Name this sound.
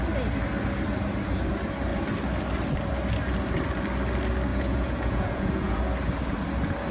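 engine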